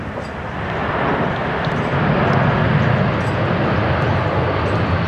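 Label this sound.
rumble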